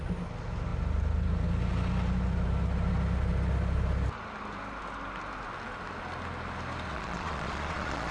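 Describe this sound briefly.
Mercedes-AMG CLA35's turbocharged 2.0-litre four-cylinder running through a Milltek aftermarket exhaust.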